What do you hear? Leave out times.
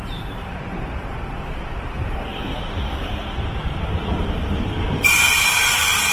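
Diesel-hauled freight train arriving, the locomotive's engine rumbling steadily.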